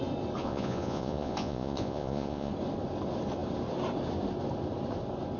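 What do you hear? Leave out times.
Fabric of clothing pressed and rubbing against the camera's microphone, giving a steady muffled rumble.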